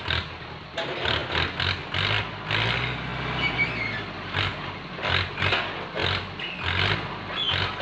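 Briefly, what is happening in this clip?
Farm tractor's diesel engine running, its note rising and falling under the load of the hydraulic crane grabber as it swings and drops oil palm fruit bunches into a trailer, with irregular knocks and scrapes.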